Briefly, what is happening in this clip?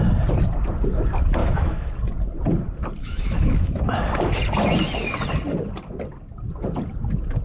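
Wind buffeting the microphone and water slapping against a small boat's hull at sea, in uneven gusts and splashes; no engine is heard running.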